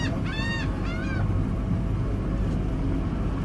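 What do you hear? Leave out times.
Small boat's outboard motor running steadily at low speed, moving away from the dock.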